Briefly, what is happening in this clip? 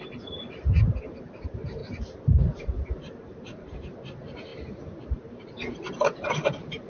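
Pens scratching on paper as people write, in short irregular strokes, with scattered clicks and a few low bumps against the desk.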